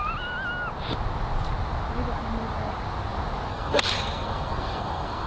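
Golf iron striking the ball off the tee: one sharp crack about three and a half seconds in, over steady wind noise on the microphone.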